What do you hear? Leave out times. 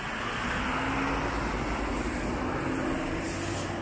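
Street traffic: a steady low rumble of passing vehicles.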